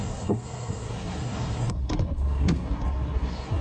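A car running, heard from outside at the open window as a steady low drone, with a click about half a second in and a few knocks around two seconds in.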